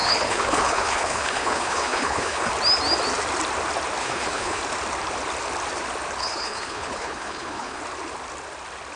Scottish Borders, UK - Leaderfoot
On a hot world listening day, welcome cool of Leaderfoot.
The busy A68 almost out of earshot
United Kingdom, European Union, 18 July 2013, 15:00